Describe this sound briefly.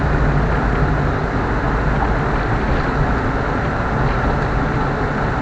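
Car driving at steady speed: continuous low engine and road noise.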